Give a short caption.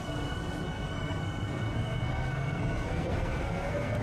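Tokyu 5050 series electric train accelerating away from a station, heard inside the car. The inverter-driven traction motors whine in several tones that climb steadily in pitch as speed builds, over the rumble of the wheels.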